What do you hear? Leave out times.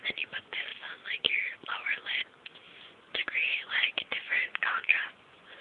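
A person whispering, faint and breathy, in short phrases throughout, with scattered small clicks.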